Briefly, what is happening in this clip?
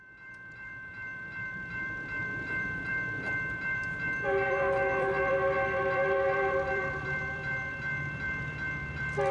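Metrolink commuter train's multi-chime air horn sounding a series of long chord blasts.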